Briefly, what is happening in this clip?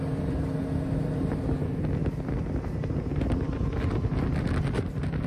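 Speedboat under way: its engine running steadily with a low hum, and wind buffeting the microphone.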